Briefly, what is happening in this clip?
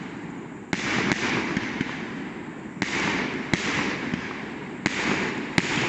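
Aerial firework shells bursting in a continuous barrage.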